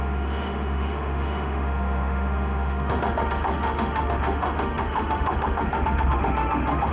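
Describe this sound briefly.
Hydraulic excavator (Tata Hitachi Zaxis 120) working at a concrete building: its diesel engine runs steadily under load with a rising and falling hydraulic whine.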